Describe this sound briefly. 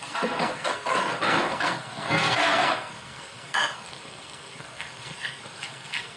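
A spatula stirring and scraping a thick beef curry around a wok, in irregular scrapes and knocks that come in busier runs, with the curry sizzling in the pan.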